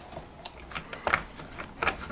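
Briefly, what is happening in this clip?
Hand tools working wood.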